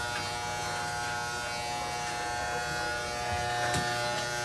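Electric shaver running with a steady buzz, held to the face while shaving.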